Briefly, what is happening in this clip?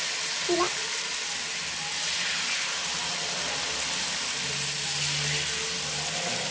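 Peyek batter with mung beans deep-frying in hot oil in an aluminium wok, a steady loud sizzle.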